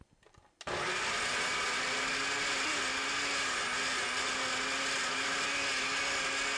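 Blender switching on about half a second in and running steadily at a constant pitch, puréeing a wet tomatillo salsa of boiled tomatillos, onion, serrano chiles, garlic and cilantro.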